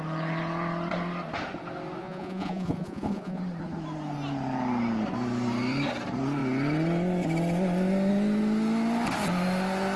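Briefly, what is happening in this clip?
Racing hatchback's engine revving hard, its pitch climbing and falling again and again as the car accelerates and brakes through a cone slalom, with some tyre squeal.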